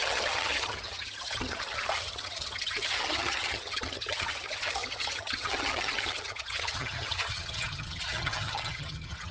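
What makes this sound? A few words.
water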